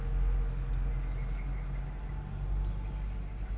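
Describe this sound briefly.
Steady high-pitched chirring of insects in the background.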